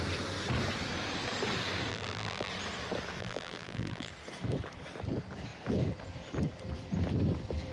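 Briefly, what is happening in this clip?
Side-loading garbage truck working a kerbside bin round.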